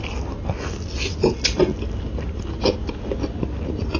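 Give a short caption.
Close-miked eating: fork clinking and scraping on a plate, with wet chewing and mouth smacks from spicy instant noodles.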